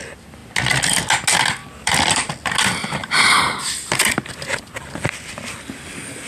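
Handling noise around plastic toy trains and track: a run of irregular clicks, taps and short rustles, thinning out near the end.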